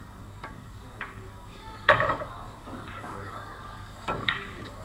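Pool balls clacking: a handful of short, sharp clicks of cue tip on ball and ball on ball. The loudest comes about two seconds in, and two quicker ones follow about four seconds in.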